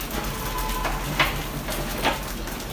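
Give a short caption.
Many rats scrabbling over a wire-mesh lid and a glass tank: scattered claw clicks and light taps.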